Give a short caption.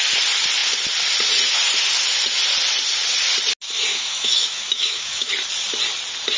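Loud sizzling as fish sauce hits hot oil with shallots, garlic and palm sugar in a wok.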